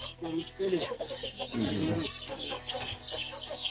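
Fighting-breed chickens clucking, with a couple of louder, lower calls about half a second and two seconds in, over a rapid high-pitched cheeping that goes on throughout.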